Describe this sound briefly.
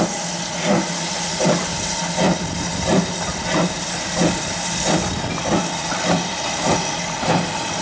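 LMS Ivatt Class 2MT 2-6-0 steam locomotive No. 46443.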